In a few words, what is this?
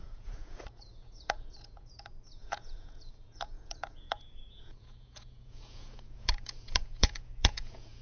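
hand tools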